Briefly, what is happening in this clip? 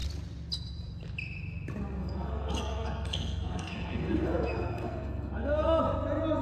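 A fast badminton rally: sharp hits of rackets on the shuttlecock in quick succession, with players' footwork on the court and some voices, echoing in a large sports hall.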